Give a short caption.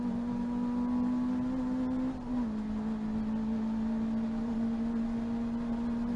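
Peugeot 205 GTi race car's four-cylinder engine heard from inside the stripped cabin, running hard at high revs. The note climbs slowly and drops in steps several times, wavers and falls as the car slows for a bend.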